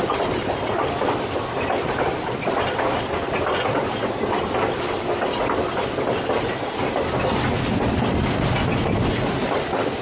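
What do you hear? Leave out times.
Steam-hauled passenger train rolling along the track, heard from aboard: a steady rumble of wheels on rails with the clickety-clack of the rail joints.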